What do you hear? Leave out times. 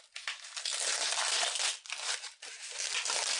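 Honeycomb-core cardboard packaging being crushed and torn by hand, its thin paper cells crunching and crackling.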